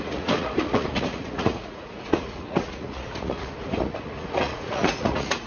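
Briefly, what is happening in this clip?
Train wheels clattering over rail joints and points, irregular sharp clacks over a steady running rumble, heard from the open doorway of a moving coach.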